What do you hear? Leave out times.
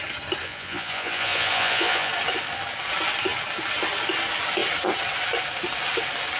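Sliced onions and freshly added ground spice paste sizzling in hot oil in a metal kadai, stirred with a metal spatula that scrapes and clicks against the pan.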